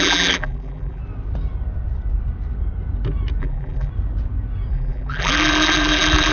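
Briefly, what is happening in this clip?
Porter-Cable cordless drill driving screws through wooden seat slats: the motor whines at a steady pitch in three runs, the first short.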